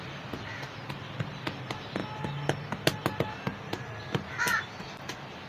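Hands crumbling and rubbing dry gritty sand in a plastic tub, a rustling scrape with many small crackling clicks of grit. A single short animal call, likely a bird, sounds in the background about three-quarters of the way through.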